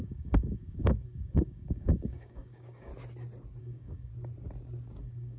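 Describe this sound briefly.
Fanimation Enigma ceiling fan with FDK2100 motor running, its motor giving a steady low hum.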